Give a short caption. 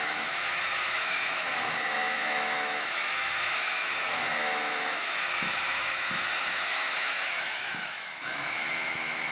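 Electric hammer drill boring into a concrete column, its motor running fast with the pitch wavering under load.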